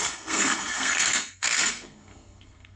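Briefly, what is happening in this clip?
A socket on an extension running a recoil-housing bolt, with its grounding-wire ring terminal, into a snowmobile engine.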